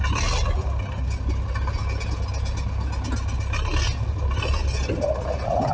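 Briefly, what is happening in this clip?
MTZ-80 tractor's four-cylinder diesel running with a low, steady rumble as it creeps forward and raises a round hay bale on its front loader.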